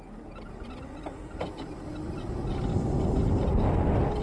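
Electric dirt bikes riding over grass: a low rumble of tyres and wind on the microphone that grows steadily louder as they pick up speed, with a steady motor hum coming in about halfway through. A few light knocks in the first two seconds.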